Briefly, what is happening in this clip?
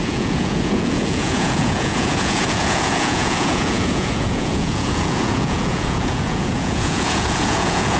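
Small ocean waves breaking and washing up a sandy shore.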